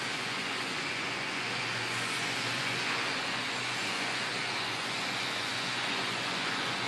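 Steady, even industrial noise of a steel fabrication shop floor, with no distinct strokes or breaks.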